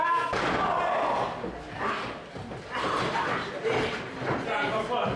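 A single heavy slam of a wrestler's body hitting the wrestling ring's canvas just under half a second in, echoing in the hall, with people's voices before and after it.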